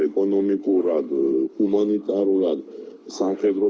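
A man talking: continuous speech.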